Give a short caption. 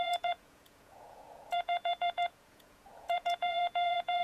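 Morse code (CW) sidetone from a Xiegu X-6100 transceiver: one steady pitch keyed on and off in dots and dashes from a paddle, sent in groups. Short stretches of narrow receiver hiss fill the gaps between groups.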